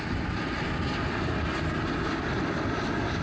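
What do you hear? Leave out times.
Airplane engine noise: a steady, even rush with no clear pitch, holding at one level throughout.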